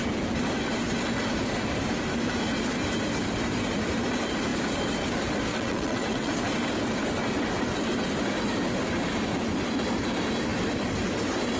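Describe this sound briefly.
Double-stack container freight train rolling past at speed: a steady, loud rush of steel wheels on rail with the clickety-clack of wheels over the rails.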